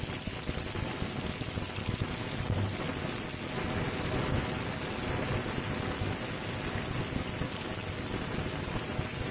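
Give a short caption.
Pieces of marinated catla fish sizzling as they fry in hot oil in an iron kadai: a steady frying hiss with a few short sharp clicks scattered through it.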